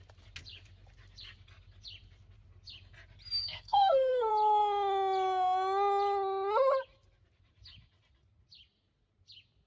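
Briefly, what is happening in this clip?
Siberian husky puppy howling.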